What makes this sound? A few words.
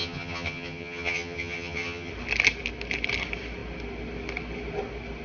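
plastic packet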